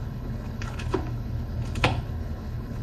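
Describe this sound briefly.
Cleaver chopping garlic on a wooden cutting board: a long run of quick, irregular knocks of the blade on the wood, a few of them louder, over a faint low hum.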